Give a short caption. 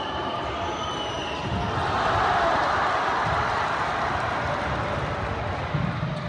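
A basketball being dribbled on a wooden court.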